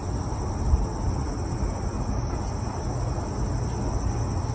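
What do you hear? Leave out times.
Crickets chirping in a steady, high-pitched trill. A few brief low thumps come through now and then.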